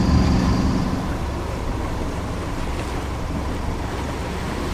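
Sailboat's inboard engine running with a steady hum for about a second, then wind and waves rushing past the boat, with wind buffeting the microphone.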